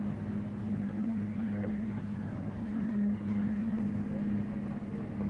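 A steady low motor hum, running evenly throughout, over faint background noise.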